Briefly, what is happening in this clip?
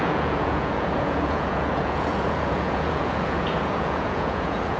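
Heavy construction machinery, such as pipelayers and a trencher, with engines running in a steady, unbroken mechanical din.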